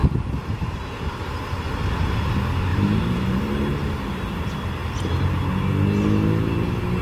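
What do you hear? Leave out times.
A train drawing near on the line.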